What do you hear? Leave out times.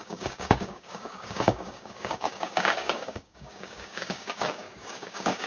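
Clear plastic packaging wrap crinkling and rustling in irregular bursts as it is handled, pulled and cut away from a boxed item.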